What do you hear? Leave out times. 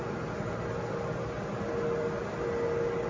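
Langston Saturn III flexo folder gluer running under power.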